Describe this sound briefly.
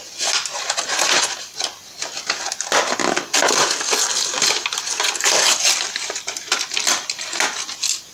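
A toy train's retail packaging being opened by hand: irregular crinkling and rustling broken by many short, scattered clicks and taps.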